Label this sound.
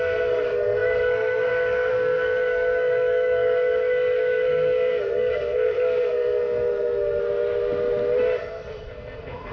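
steam whistle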